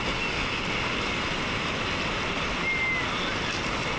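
Shallow surf water washing around a small board, a steady hiss of moving water.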